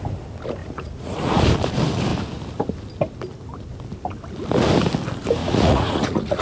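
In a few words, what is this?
water lapping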